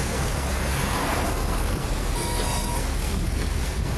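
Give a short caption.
Steady low rumble of a vehicle in motion, heard from inside it, with a few scattered clicks and rattles.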